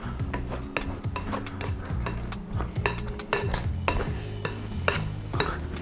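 Pastry cutter repeatedly pressed down through flour and cold butter in a bowl, cutting the butter into the flour for biscuit dough. It makes a run of irregular scraping clicks and clinks as the blades strike the bowl.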